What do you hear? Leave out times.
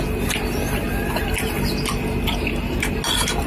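Metal spoon clinking and scraping against a ceramic bowl of rice and vegetables: scattered light taps.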